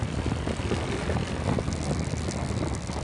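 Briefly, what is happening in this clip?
Street traffic noise heard while moving along a city road: engines and road rumble.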